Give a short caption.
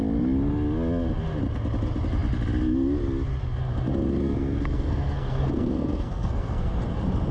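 Enduro motorcycle engine heard close up from the bike itself, revving as the throttle opens and closes, its pitch repeatedly rising and dropping, with rattle from the bike over rough ground.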